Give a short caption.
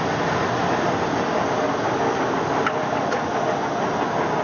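Large Leblond Model NI heavy-duty engine lathe running under power, a steady mechanical hum of motor and spindle gearing, broken by a few sharp clicks.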